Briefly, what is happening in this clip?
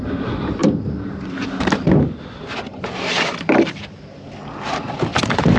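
Knocks and thumps as a barramundi is landed and handled in the boat.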